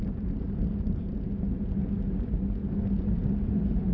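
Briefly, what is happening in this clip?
Steady wind rush and road rumble on a bicycle-mounted camera riding in a pack of racing cyclists, with a steady low hum.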